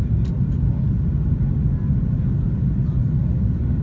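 Steady low rumble of an Airbus A330-300 cabin heard from a window seat over the wing: engine and airflow noise, with the flaps extended for the descent.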